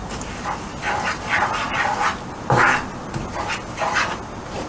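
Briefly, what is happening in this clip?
Wooden spoon stirring and scraping thick melting jaggery syrup around a non-stick pan, giving irregular swishing, sticky strokes. The strokes come in bunches.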